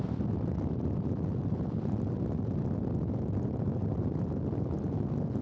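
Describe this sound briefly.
Steady rumble of a moving vehicle, with wind blowing on the microphone.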